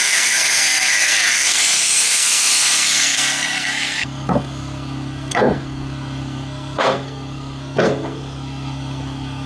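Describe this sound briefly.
Electric angle grinder with a cutting disc cutting through beef bone: a loud hissing grind over a high whine.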